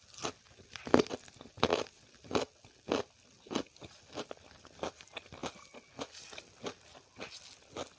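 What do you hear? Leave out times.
Close-miked chewing and crunching of a hand-eaten mouthful of rice and cooked greens.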